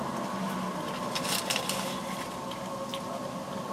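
Steady hum inside a car cabin, with a few faint clicks and rustles about one and a half seconds in.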